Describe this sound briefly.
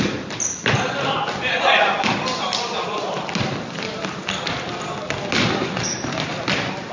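Basketball bouncing on a hardwood gym floor during play.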